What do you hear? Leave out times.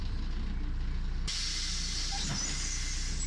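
Cabin of a MAZ 105 articulated city bus: steady low diesel engine and road rumble.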